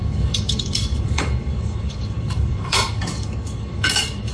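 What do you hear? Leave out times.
Slotted metal spoon clinking and scraping against a metal pot while spreading a layer of rice: a few sharp clinks.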